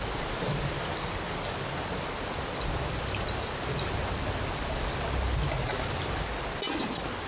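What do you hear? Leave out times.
A river stream running steadily, with a few light clicks of a knife cutting vegetables over the pot.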